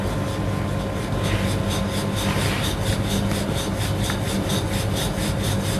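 Wooden rolling pin rolled rapidly back and forth over roti dough on a stone rolling board: a rhythmic rubbing of about five strokes a second that sets in about a second in, over a steady low hum.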